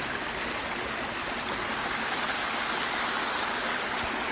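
Shallow creek running over flat rock ledges and a small cascade: a steady rush of water.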